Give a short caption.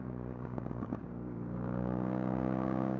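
BMW R 1200 R's boxer twin engine under way, rising in pitch several times as it is opened up and falling back as the throttle closes or it shifts gear.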